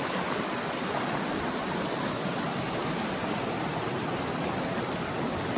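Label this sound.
river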